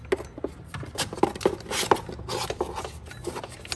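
Rubber serpentine belt being pulled off and out from around the engine's accessory pulleys by hand, rubbing and scraping against the pulleys with a string of light clicks and knocks.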